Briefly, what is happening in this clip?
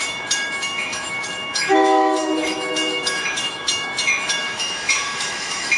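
Metra commuter train's horn sounding a series of blasts.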